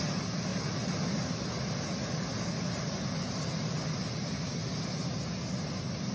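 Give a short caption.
Mudslide debris flow rushing past, a steady deep rushing noise.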